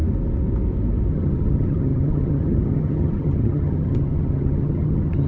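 Airbus A321neo cabin noise on the takeoff roll, heard at a window seat over the wing: its Pratt & Whitney geared-turbofan engines at takeoff power and the wheels rumbling on the runway, a steady loud low rumble with a faint steady tone through it.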